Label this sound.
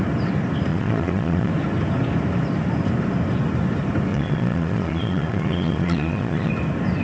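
wind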